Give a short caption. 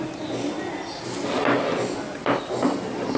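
Stanley heavy-duty hand riveter being handled on a tabletop: a series of sharp metal clicks and knocks as it is turned over and its handles moved.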